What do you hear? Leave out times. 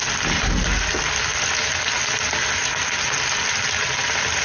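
Meat and onions sizzling steadily in a stainless-steel pressure cooker pot.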